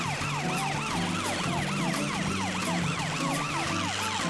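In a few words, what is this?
ambulance siren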